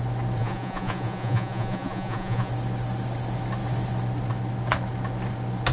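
Scattered faint clicks of a computer mouse and keyboard, with a sharper click about four and a half seconds in and another near the end, over a steady low hum.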